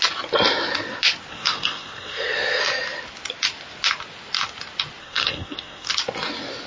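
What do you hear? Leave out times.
Thin clear plastic resin mould being flexed and bent by hand, giving irregular sharp clicks and crackles with faint rustling between them as the red resin casting comes loose from it.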